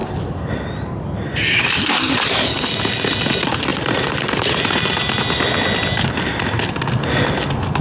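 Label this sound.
footsteps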